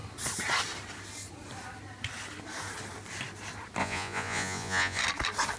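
A plastic DVD case being handled: a brief rustling slide early on, then a sharp snap and a few smaller clicks about four and a half seconds in as the case is opened.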